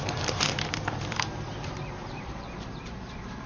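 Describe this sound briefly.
A deer picking popcorn off a concrete sidewalk and chewing it.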